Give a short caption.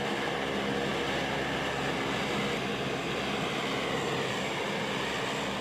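AC-130U gunship's four Allison T56 turboprop engines running on the ground: a steady propeller drone made of several held tones, changing abruptly a few times.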